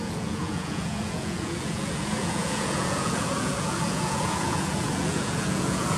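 Steady low rumbling background noise, flickering in level, with no distinct events.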